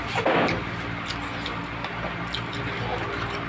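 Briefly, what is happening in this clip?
Wet squishing and tearing of a roast chicken being pulled apart by hand while eating, with small clicks and smacks, over a steady low hum.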